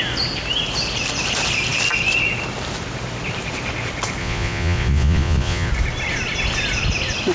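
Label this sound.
bird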